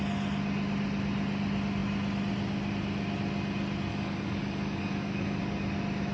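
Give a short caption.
Diesel city buses idling and pulling through a bus terminal, a steady low engine hum over an even background rush.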